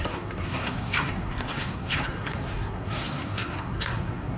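Playing cards being dealt from a clear acrylic baccarat shoe and turned face up on a felt table: a string of soft slides and flicks of card stock, with one sharper snap about four seconds in.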